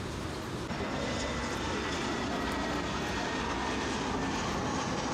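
Jet airliner engines: a steady rush with a faint high whine. About half a second in, the sound becomes brighter, then grows a little louder as a twin-jet flies past low.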